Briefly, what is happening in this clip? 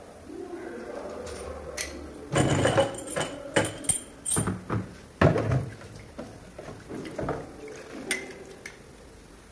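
Light metal clicks and taps of piston and connecting-rod parts being handled at the engine block.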